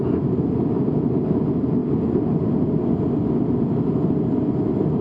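Cabin noise inside an Airbus A220-300 in flight: a loud, steady, deep drone of the Pratt & Whitney PW1500G geared turbofans and the airflow over the fuselage, heard from a seat over the wing. A faint steady whine sits above it.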